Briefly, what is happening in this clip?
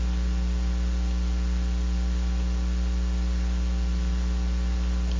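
Steady low electrical mains hum with a faint hiss, picked up through the microphone and sound system, unchanging throughout.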